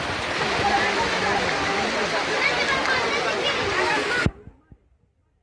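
Floodwater rushing down a street, with a crowd of voices talking over it; the sound cuts off suddenly about four seconds in.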